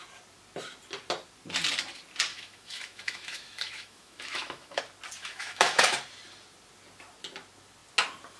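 Small hard plastic and metal parts clicking, tapping and rattling as they are handled and set down on a cutting mat, with a clear plastic parts box among them. The taps come irregularly, with a louder clatter about five and a half seconds in.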